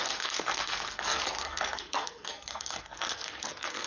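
A crinkly chocolate-snack packet being pulled and torn open by hand, with a dense run of sharp crackles and rustles.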